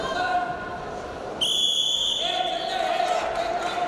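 Referee's whistle blown once, a steady high-pitched blast of just under a second, starting a little before halfway through, to stop the action on the mat. Voices talk and call out in the arena around it.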